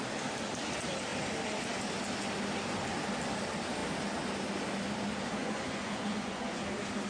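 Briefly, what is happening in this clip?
Steady rushing background noise with a low hum under it, the running sound of a large indoor model railroad hall.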